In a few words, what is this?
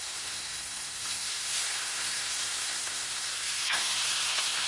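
griddle sizzle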